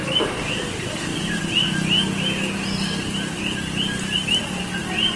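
Short, rising high-pitched chirps repeating two or three times a second, with a faint steady low hum underneath.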